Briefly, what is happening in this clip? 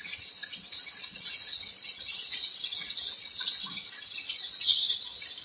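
Marinated chicken pieces sizzling in oil and their own juices in a pan: a steady hiss dotted with small crackles.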